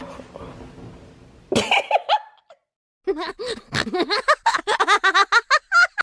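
A boy laughing hard: a short burst about one and a half seconds in, then a long run of quick, rapid laughs that cuts off abruptly near the end.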